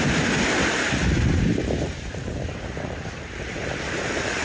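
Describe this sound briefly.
Waves washing up on a sandy beach.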